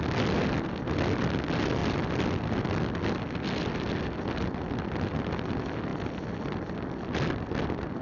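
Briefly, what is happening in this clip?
Wind buffeting the microphone of a helmet camera on a moving motorcycle.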